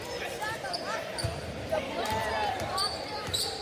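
Basketball game on a gym's hardwood court: a ball bouncing, with a dull thump about one and a half seconds in, short high sneaker squeaks, and voices of people courtside.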